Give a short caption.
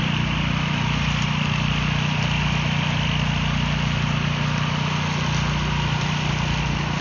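A DR Power tow-behind mower's engine and the Kubota's engine running steadily at constant speed with a strong, even hum, while the mower cuts through tall grass and reeds.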